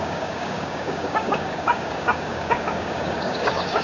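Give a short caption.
Backyard hens clucking faintly in short, scattered clucks.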